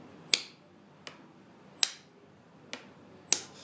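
Hand claps keeping a slow beat, one clap per quarter note: three sharp claps about a second and a half apart, with a softer clap between each.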